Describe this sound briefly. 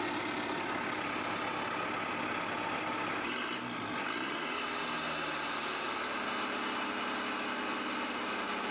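Isuzu 4JB1 four-cylinder diesel engine running on a bench stand, revved up and let back down a few times between spells of steady running.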